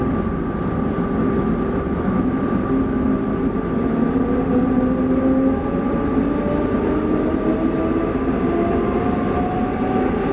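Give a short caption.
Stockholm commuter rail X10 electric train running, heard from inside the passenger car: a steady rumble with a constant hum.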